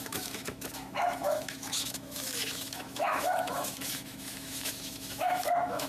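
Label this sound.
dog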